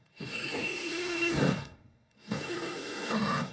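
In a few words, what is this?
drill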